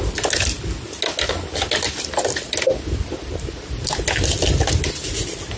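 Irregular small clicks and knocks, the kind made when a fishing pole and gloves are handled close to the microphone, over a low rumble of wind on the microphone.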